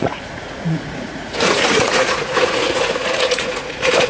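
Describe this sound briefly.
Light clicking and crinkling of a clear plastic drink cup and its straw being handled.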